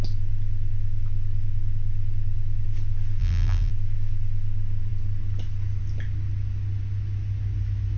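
Washing machine and tumble dryer running in the flat upstairs: a steady low hum that eases off from about six and a half seconds in. A few faint clicks are heard over it.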